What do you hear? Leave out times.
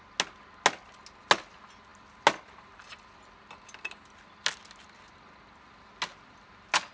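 A steel hammer striking a chisel wedged into an old wooden rafter tail, about a dozen sharp blows spaced irregularly, working the rotted section loose.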